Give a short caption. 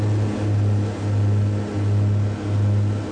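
Propeller aircraft engine running at high power through a takeoff and climb, with airflow rushing over the canopy.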